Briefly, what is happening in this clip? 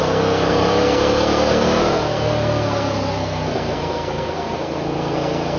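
Yamaha MT-07's 689 cc parallel-twin engine through its stock exhaust, under way. The revs climb in repeated pulls, each ending in a sudden drop in pitch at a gear change or roll-off.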